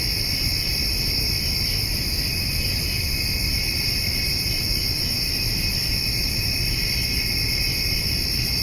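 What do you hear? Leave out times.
Steady, unbroken evening chorus of crickets and grasshoppers trilling, in two steady pitch bands, one high and one lower, with no pauses.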